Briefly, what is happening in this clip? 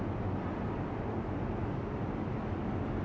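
Steady outdoor background noise with no distinct source.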